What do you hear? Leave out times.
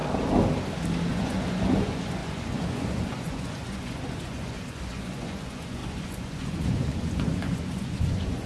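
Thunder rolling in several long, low rumbles over steady rain, with scattered drops ticking.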